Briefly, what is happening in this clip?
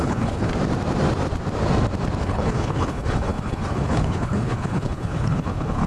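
Wind noise on the microphone and road traffic noise while riding an electric bike along a street, a steady low rushing that rises and falls.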